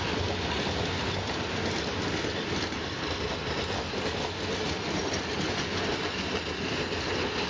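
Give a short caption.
Passenger coaches rolling past, their wheels clicking over the rail joints. The sound fades steadily as the train pulls away.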